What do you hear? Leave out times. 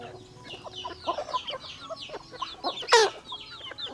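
Chickens clucking continuously, with a few sharper, louder clicks among the calls.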